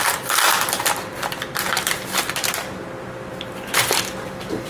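Foil card-pack wrapper crinkling as it is torn open and the cards are slid out: sharp crackles in the first second, more through the middle, and one more about four seconds in.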